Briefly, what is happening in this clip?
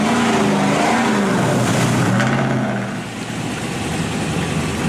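Lifted mud truck engines.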